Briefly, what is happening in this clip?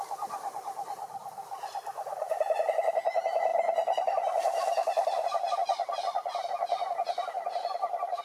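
A chorus of cururu toads: several males giving long, pulsing trills that overlap at slightly different pitches.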